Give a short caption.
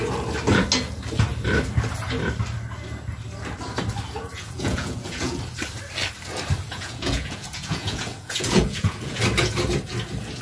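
A heavily pregnant sow grunting as she is pushed into a concrete pen, mixed with scattered knocks and rattles.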